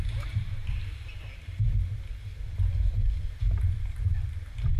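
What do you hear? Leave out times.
Uneven low rumble buffeting the microphone.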